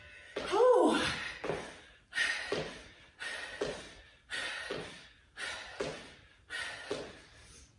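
A woman's hard, forceful breaths during squat jumps, one sharp exhale about once half a second in time with each rep. About half a second in, the loudest of them is a short voiced groan.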